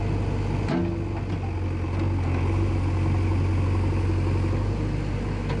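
Diesel engine of a JCB 3DX backhoe loader running steadily while the backhoe arm works. There is one sharp knock about a second in.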